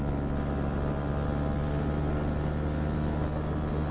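2016 Yamaha MT-125's single-cylinder four-stroke engine through an Akrapovic titanium exhaust, running at a steady engine speed while the bike is ridden through a bend, with wind rush.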